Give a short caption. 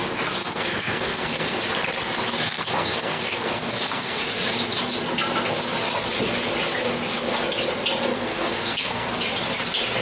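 Handheld shower spraying water onto a glass bathroom mirror, rinsing it before scrubbing.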